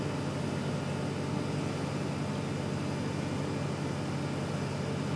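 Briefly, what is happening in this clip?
Towboat's diesel engines running steadily under way, heard from the wheelhouse: an unchanging low drone with fainter steady tones above it.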